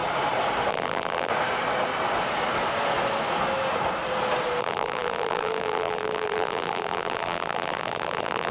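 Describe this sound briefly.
A Docklands Light Railway train approaching on a curve and running past close by, growing louder as it nears.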